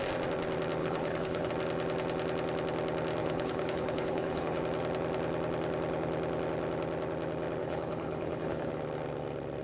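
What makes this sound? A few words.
car engine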